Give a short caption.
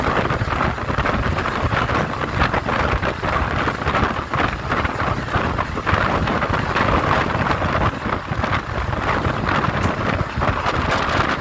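Indian Railways passenger train running at speed, heard from an open coach doorway: a steady loud rush of wheels on the rails and air, with wind on the microphone.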